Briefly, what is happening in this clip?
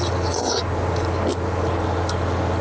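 Slurping of noodles and broth from a wooden spoon while eating a spicy noodle soup.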